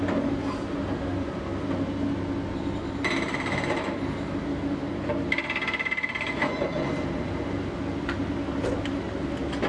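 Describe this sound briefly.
Cat 330DL excavators' diesel engines running steadily, with two bursts of rapid hammering from a hydraulic breaker on one excavator.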